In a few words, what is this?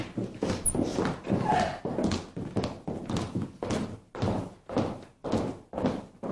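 footsteps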